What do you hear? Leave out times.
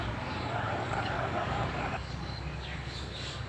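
Outdoor background noise.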